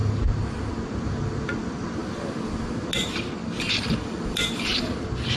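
Steam iron pressed over fusible stay tape on fabric: two sharp clicks about three and four and a half seconds in, with several short soft hisses after them.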